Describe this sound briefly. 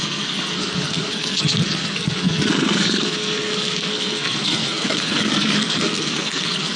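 Water trickling steadily from a small stone garden fountain, with brief high chirps from sparrows scattered through.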